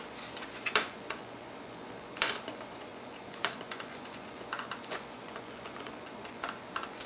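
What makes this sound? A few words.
cable handling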